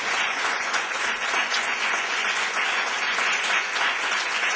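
An audience applauding steadily, a dense patter of many hands clapping, at the close of a lecture.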